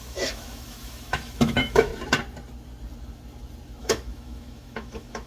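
Cookware clattering: a wooden spoon and a lid knocking and clinking against a frying pan, in a string of sharp separate knocks, several close together about one and a half seconds in and one louder knock past the middle.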